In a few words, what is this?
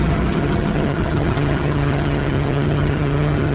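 car engine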